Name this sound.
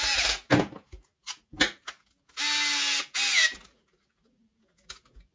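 electric screwdriver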